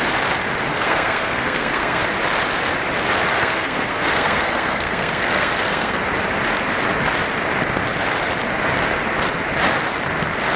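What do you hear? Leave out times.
Steady rush of wind on the microphone of a camera carried aboard a small aircraft on a high-speed run.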